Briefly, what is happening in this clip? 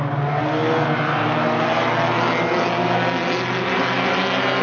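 A pack of small tuner-class race cars running together on a short oval, their engines revving. The engine notes climb and sink and the sound swells and fades as the pack passes.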